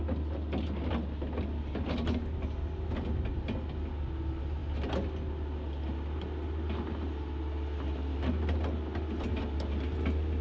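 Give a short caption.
Heavy diesel equipment running.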